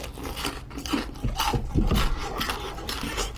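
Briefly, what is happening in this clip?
Close-miked chewing of crispy fried chicken: the batter crust crunches and crackles irregularly between wet chewing.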